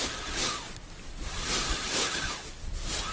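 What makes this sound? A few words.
fishing reel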